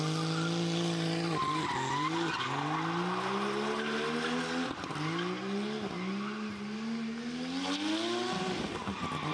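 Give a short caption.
Nissan Skyline drift car sliding on asphalt.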